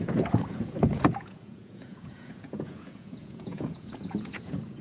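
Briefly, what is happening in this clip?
Irregular knocks, bumps and scrapes of people climbing into a loaded canoe, feet and hands striking the hull and gunwales as one person steps along it and sits down.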